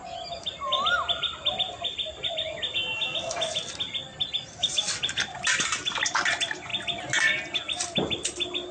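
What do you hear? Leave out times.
Birds chirping and calling.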